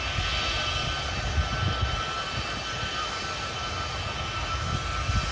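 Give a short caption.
Boeing C-17A Globemaster III's turbofan engines running: a steady whine over an uneven low rumble.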